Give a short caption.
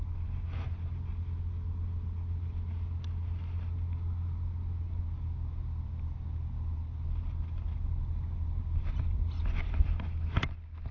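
Steady low wind rumble buffeting an action-camera microphone at open waterside.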